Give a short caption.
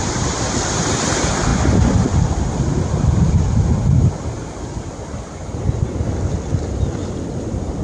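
Surf breaking and washing on a beach, with wind buffeting the microphone.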